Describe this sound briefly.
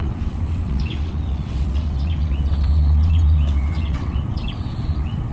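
Outdoor ambience of small birds chirping: many short, quick calls scattered throughout.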